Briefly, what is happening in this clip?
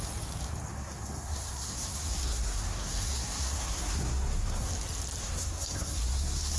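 A fine shower of water from a watering rose pattering steadily onto straw and grass-clipping mulch in a raised garden bed, sounding like rain.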